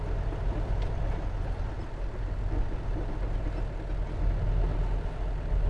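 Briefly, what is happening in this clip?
Semi-truck's diesel engine running steadily, heard from inside the cab as the rig sets off, a continuous low rumble.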